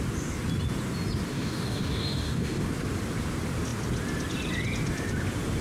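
Wind buffeting the microphone with a steady low rumble, over wild birds singing: short chirps and trills, with a rapid series of notes near the end.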